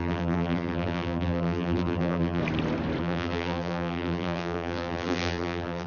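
A low, steady engine drone that fades away over the first few seconds, under constant wind noise on the microphone.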